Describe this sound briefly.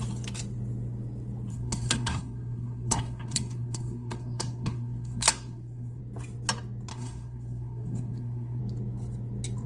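Metal tongs clinking and scraping against a glass baking dish while beef short ribs are turned over.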